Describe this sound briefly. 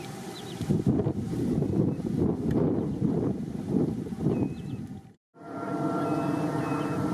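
Gusty wind noise on the microphone, with faint short bird calls now and then.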